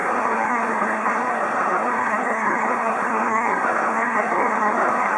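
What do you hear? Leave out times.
Rosenbauer Panther airport crash tender's diesel engine idling with a steady, unchanging drone and hum.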